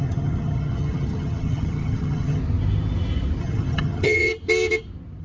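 Steady low road and engine rumble heard from inside a moving car, then a car horn gives two short toots about four seconds in.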